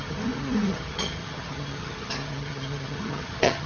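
Metal spoons and forks clinking against ceramic dinner plates three times while eating, over a steady low hum of an electric fan. About half a second in there is a short hum from a voice that rises and falls.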